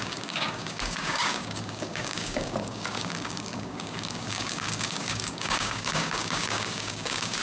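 Plastic bubble wrap crinkling and crackling as it is handled and cut open with scissors, with many short sharp clicks and snaps.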